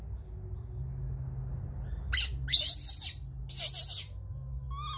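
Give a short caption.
Baby macaque screaming in fright.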